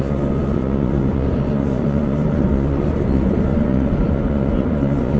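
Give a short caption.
Steady road noise heard inside a moving car: engine and tyre rumble, with a faint humming tone that wavers slightly in pitch.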